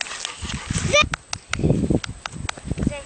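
Small dog giving a couple of short barks while being coaxed to do a trick, among scattered sharp clicks and low rumbles on the microphone.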